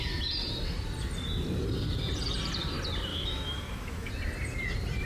Soundscapes > Nature
A recording in a garden, in the evening at a local B&B.
animals, birds, cumbria, district, farm, filed, garden, lake, recording